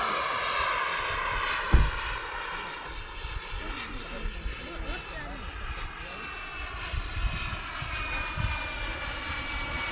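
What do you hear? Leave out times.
Small gas turbine jet engine (Xicoy X-45) of an RC model jet whining in flight.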